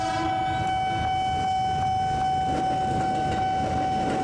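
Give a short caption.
Level-crossing warning siren sounding a loud, steady high tone.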